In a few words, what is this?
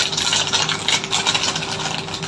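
plastic bag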